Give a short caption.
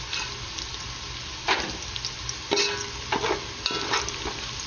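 Browned onions sizzling steadily in hot oil in a steel pot. A slotted metal spoon scrapes and clinks against the pot several times as the onions are scooped out.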